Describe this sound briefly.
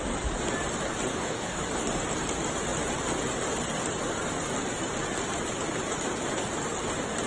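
Steady rain falling and pattering on surfaces, an unbroken hiss, with a low rumble swelling now and then.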